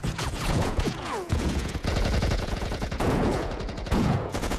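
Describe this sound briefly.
Gunfire in a firefight.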